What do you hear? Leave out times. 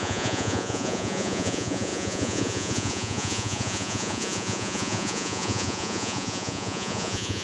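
An engine running steadily and loudly at a constant speed, with a low, even hum.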